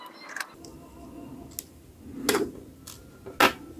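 Small clicks and taps of a jeweler's screwdriver and fingers on the opened circuit board and heatsink: a few faint ticks, then one sharper click near the end.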